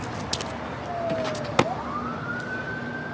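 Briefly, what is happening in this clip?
A faint siren wailing.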